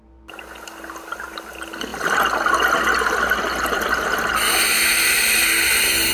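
Underwater sound of a scuba diver breathing through a regulator: a bubbling, rushing noise that grows louder about two seconds in, then a louder hiss that cuts off sharply near the end.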